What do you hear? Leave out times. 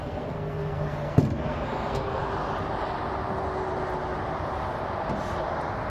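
Steady low hum and rumble of a motor vehicle running.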